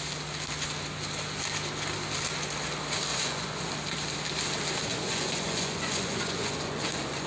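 Dry fallen leaves rustling and crackling as a wild turkey, just hit by an arrow, flops and scrambles across the forest floor. There are scattered small crunches, with two sharper cracks in the first two seconds.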